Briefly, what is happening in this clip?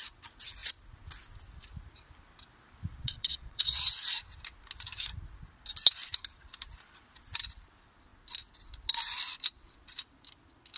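All-metal collapsible buck saw being taken apart by hand: its metal frame tubes and saw blade clink and scrape against each other as the parts are pulled apart.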